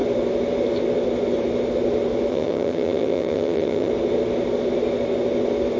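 Steady low hum and hiss of room tone, with a few faint unchanging tones underneath and nothing else happening.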